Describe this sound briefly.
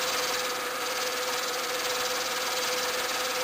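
Vertical milling machine end mill cutting an aluminum casting on the finishing pass of a half-lap joint: a steady cutting noise with a constant tone running through it.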